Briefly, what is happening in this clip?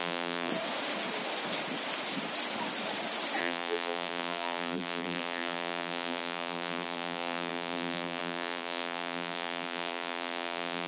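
Heavy rain pouring steadily onto a flooded paved yard, splashing into standing puddles.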